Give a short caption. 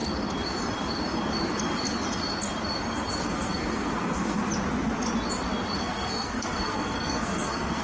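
Outdoor woodland ambience: small birds giving scattered short chirps and calls over a steady background hiss, with a faint steady high-pitched whine that drops out a few times.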